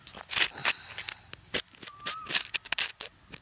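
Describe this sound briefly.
Outdoor ambience with birds.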